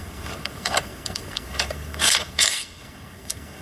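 Small metallic clicks and clacks of an Olympic Arms AR-15 in 7.62×39 being handled, with two louder clacks a little past halfway and a single click near the end.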